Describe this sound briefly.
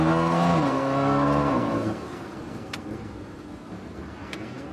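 Tuned Škoda Octavia vRS 245's turbocharged 2.0-litre four-cylinder accelerating hard in two pulls. Its note rises through the revs and drops sharply at each quick upshift of the DSG gearbox, with a short sharp crack at some of the shifts.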